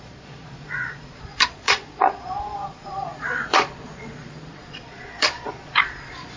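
Sharp taps and clicks from hand tools working a rat trap, about six spaced irregularly, the loudest about one and a half and three and a half seconds in, over a faint steady low hum.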